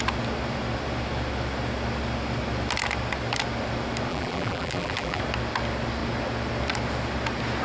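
Scattered sharp clicks, some in quick runs of three or four, over a steady low hum.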